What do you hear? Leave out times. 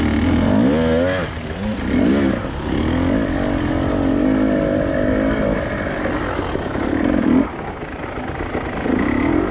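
Off-road motorcycle engines revving hard, the pitch rising and falling over and over as the throttle is worked.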